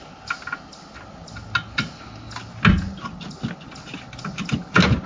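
Hand work on radiator hoses, clamps and fittings: scattered light clicks and taps, with two louder knocks about two and a half and four and a half seconds in.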